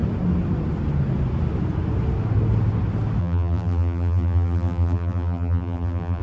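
A motor vehicle engine running steadily: a low rumble with a hum that settles lower and steadier about two and a half seconds in.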